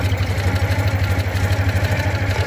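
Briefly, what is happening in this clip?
Citroën 2CV's air-cooled flat-twin engine being started by remote control.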